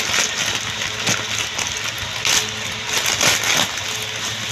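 Plastic courier mailer bag being torn open by hand: crinkling plastic with a few sharp rips, the loudest about two and a half and three and a half seconds in.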